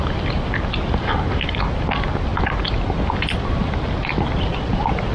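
A person chewing food, heard faintly as a run of short, irregular clicks.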